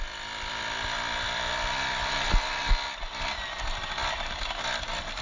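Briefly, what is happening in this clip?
Polini-tuned Piaggio Ciao moped's small two-stroke engine running under way, its pitch rising and falling with the throttle, with scattered knocks and jolts from the ride.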